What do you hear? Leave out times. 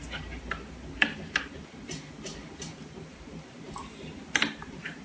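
Plastic spoons clicking and scraping against plastic bowls in scattered, irregular taps.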